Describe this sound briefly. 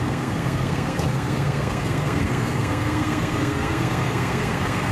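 An old bus's diesel engine running under way, heard from inside the driver's cab, with road noise.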